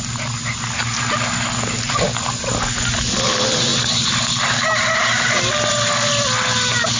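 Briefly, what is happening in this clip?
Free-range chickens and a young turkey foraging in grass.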